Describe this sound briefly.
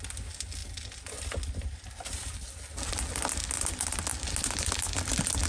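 Wood embers crackling in a clay fireplace while green peppers roast on a stick over them.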